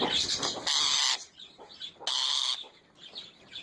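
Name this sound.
parakeet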